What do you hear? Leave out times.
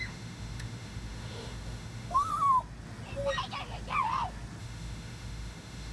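Children shrieking and squealing in excitement.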